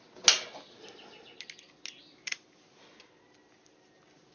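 A sharp metallic click about half a second in, followed by a few lighter clicks and taps as hand tools and small engine parts are handled on a workbench.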